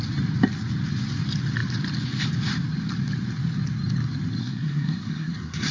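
Steady low rumble of outdoor background noise, with a few faint short clicks about half a second in, again near the middle and near the end.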